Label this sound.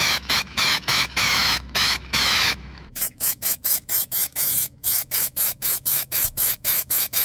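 spray can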